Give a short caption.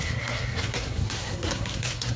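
Boar-bristle shaving brush working shaving-soap lather over a stubbled face: faint swishing strokes with fine crackling of the lather, over a steady low hum.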